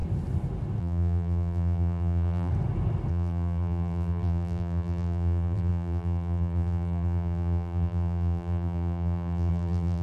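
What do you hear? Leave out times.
Train running at speed, heard from inside the carriage: a steady low rumble of wheels on the rails, with a few faint short clicks scattered through it.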